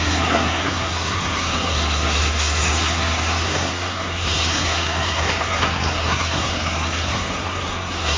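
Diesel engine of a Caterpillar 320C hydraulic excavator running steadily while the machine works its boom, the low engine note stepping a little louder and softer every few seconds, with a few light ticks in the middle.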